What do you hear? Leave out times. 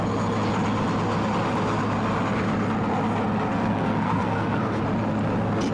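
Military transport helicopter hovering, its rotors and turbines running loud and steady with a constant low hum.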